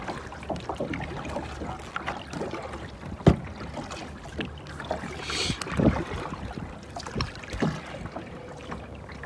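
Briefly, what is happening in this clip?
Kayak paddling: a double-bladed paddle dipping and splashing in the water, with irregular sharp knocks against the plastic hull.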